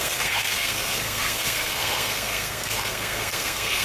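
A burning railway wagon gives a steady hissing roar with a few sharp crackles, over a low steady hum.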